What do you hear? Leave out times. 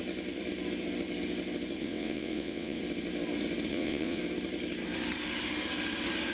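Chainsaw cutting through a thick, hollow linden trunk during felling.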